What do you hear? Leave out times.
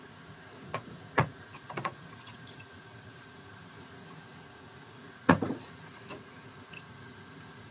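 A metal washer being dipped into a plastic bucket of dark liquid.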